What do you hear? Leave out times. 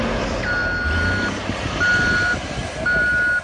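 Wheel loader's diesel engine running.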